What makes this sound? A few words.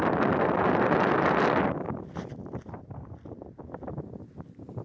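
wind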